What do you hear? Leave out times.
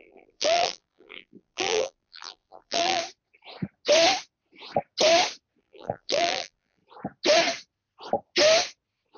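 A person doing a rhythmic forceful-breathing pranayama.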